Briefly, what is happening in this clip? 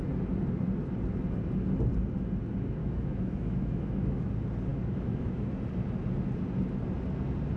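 A car driving at a steady cruising speed: a low, even rumble of engine and tyres on the road that holds the same pitch and level throughout.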